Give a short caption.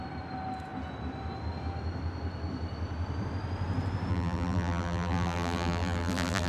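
CSX diesel-electric freight locomotive pulling slowly around a tight curve, its engine rumbling and growing louder as it approaches.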